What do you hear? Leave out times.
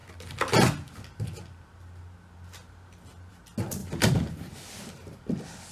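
Cardboard shipping box being opened by hand: a blade slitting the packing tape, the tape peeled away and the cardboard flaps pulled open, with scattered sharp knocks, scrapes and rustles.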